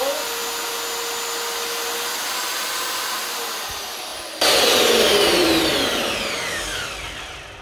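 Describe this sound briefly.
Handheld electric paddle mixer running unloaded with a homemade steel mixing paddle over a metre long.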